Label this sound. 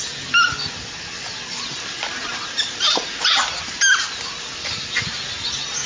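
monkey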